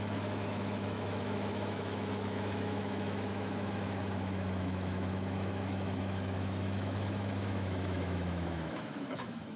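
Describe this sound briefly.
Caterpillar D6R XL crawler bulldozer's diesel engine running steadily under load as the dozer pushes soil.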